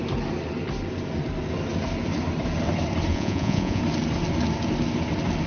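Fried rice being stir-fried in a frying pan: a steady sizzle with the scrape and tap of a wooden spatula against the pan, over the steady hum of a kitchen range hood fan.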